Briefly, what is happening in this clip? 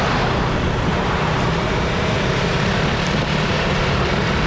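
Steady running noise of a vehicle travelling along a road, with wind buffeting the microphone.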